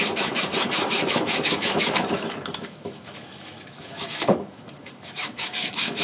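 Sandpaper scrubbing the outside of a copper pipe in quick back-and-forth strokes, about five a second, to clean the pipe before a saddle valve is clamped on. The strokes pause midway, with a single knock, then start again near the end.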